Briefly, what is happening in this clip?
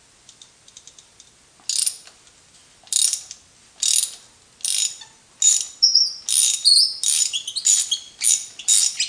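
Ratchet on an extension clicking in short bursts, one for each back-swing of the handle, as it loosens a spark plug.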